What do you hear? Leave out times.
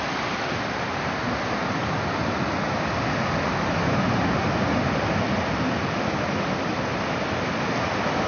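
Ocean surf.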